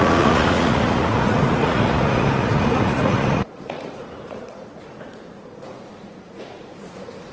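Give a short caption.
Loud, steady city street noise with passing traffic.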